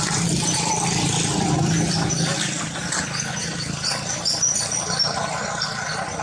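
Insects chirping steadily, with a few short, louder high chirps in the second half.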